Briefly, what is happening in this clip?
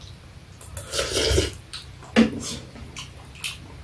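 Metal spoons and chopsticks clinking and scraping against ceramic bowls and a plastic container during a meal of soup and rice, in scattered irregular knocks, with eating sounds between them.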